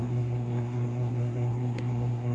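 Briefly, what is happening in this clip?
Lansones being peeled by hand: soft, wet squishing of the skins coming away, with scattered small clicks and plastic-bag crinkles. A steady low hum runs underneath.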